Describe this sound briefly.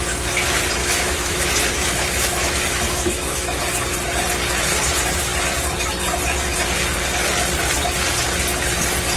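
Water running steadily from a tap into a stainless steel sink, with a steady hum underneath.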